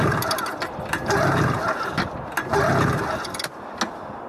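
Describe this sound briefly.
An old snowmobile engine being cranked by its recoil pull-cord.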